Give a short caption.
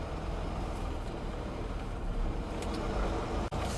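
Semi-truck's diesel engine running slowly, a steady low rumble heard from inside the cab.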